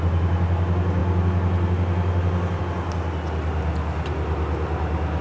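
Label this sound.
locomotive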